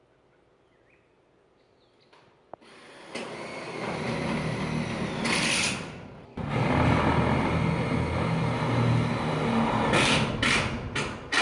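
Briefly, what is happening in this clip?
Cordless drill driving screws through a metal roofing sheet into a steel carport frame.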